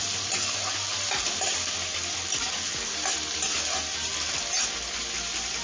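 Prawns and sliced onion sizzling in hot oil in a steel kadhai while being stirred, the steel spoon scraping and clinking against the pan every second or so.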